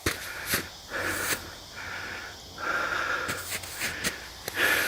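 A hiker's breathing close to the microphone, a breath roughly every second, with a few short sharp clicks and scuffs mixed in.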